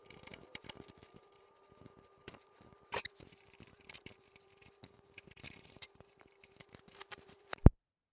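Small metal clicks and clinks of bolts and brackets being fitted by hand to a metal longarm quilting frame, with a louder knock about three seconds in and a sharp knock near the end, after which the sound cuts off.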